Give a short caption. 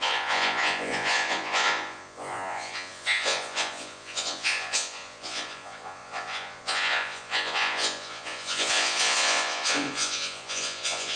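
Steel parts of an engine hoist clanking and rattling as it is put together by hand: irregular metal knocks and scrapes.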